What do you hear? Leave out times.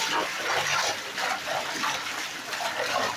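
Pond water splashing and sloshing as a hand net is swept through it, with caught fish thrashing in the net.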